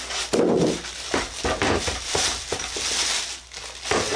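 Plastic bag crinkling and rustling as a tool is unwrapped, with a thump about half a second in as foam packing and the tool are handled.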